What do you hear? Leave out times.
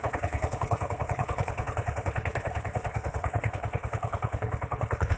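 KAMCO power tiller's single-cylinder diesel engine running steadily with a fast, even firing beat while its rear rotary tiller works the soil.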